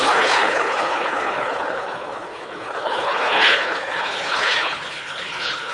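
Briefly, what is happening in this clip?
Simjet 2250 model gas turbine of a Boomerang Elan RC jet flying past overhead: a loud jet whoosh with a sweeping, phasing quality. It fades as the jet moves away.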